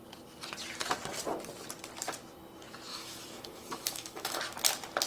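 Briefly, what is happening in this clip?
Pages of a hardcover picture book being turned by hand: a run of short, soft paper rustles and crinkles.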